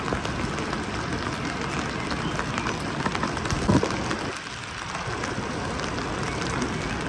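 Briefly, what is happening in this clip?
Steady rain falling.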